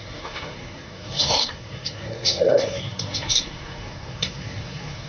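A few faint, soft plops and splashes, spread over a couple of seconds, as handfuls of soaked rice are dropped into boiling milk in a cooking pot.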